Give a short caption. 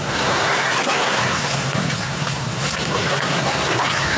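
A dog wading through shallow lake water.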